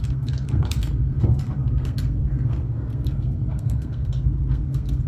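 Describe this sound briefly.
Light, scattered clicks and taps from a long-coat miniature dachshund puppy moving about a hardwood floor with a plush toy in its mouth, over a steady low hum.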